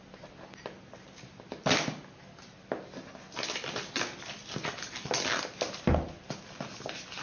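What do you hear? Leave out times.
Hands unpacking a boxed smartwatch: clear plastic wrapping crinkling and tearing, and a cardboard box rustling and scraping.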